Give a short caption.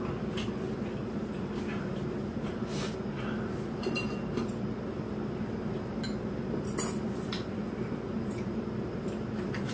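Chopsticks and a spoon clinking against bowls and the hot-pot pan in scattered light clicks, over a steady low hum.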